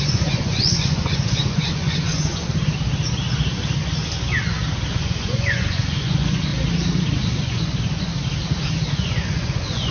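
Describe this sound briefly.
Insects buzzing steadily outdoors, with scattered short, high, falling chirps.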